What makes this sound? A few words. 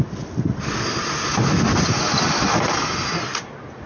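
drill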